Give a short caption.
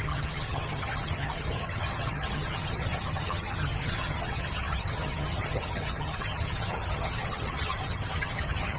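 Water running steadily through a concrete drainage outflow, a continuous trickling rush.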